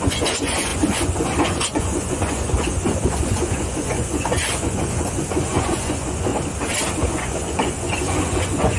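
Mason Bogie 0-6-4T steam tank locomotive running under way, heard from inside its cab: fast, even exhaust chuffs with steam hiss, and sharp clicks every second or two.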